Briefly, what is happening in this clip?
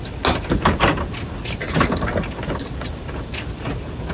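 Scattered faint clicks and plastic rattles of insulated crimp spade connectors being pushed together and wires handled.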